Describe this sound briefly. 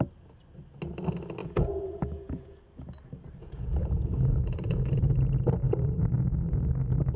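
Steady low rumble of wind and road vibration on a bicycle-mounted action camera while riding slowly.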